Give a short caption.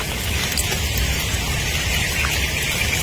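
Steady hiss of rain falling on wet ground, with scattered faint ticks and a low hum underneath.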